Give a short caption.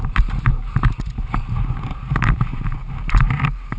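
Camera handling noise.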